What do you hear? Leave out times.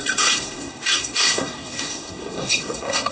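Ceramic dishes clinking and clattering against each other in a kitchen sink, a rapid run of sharp clinks, each ringing briefly.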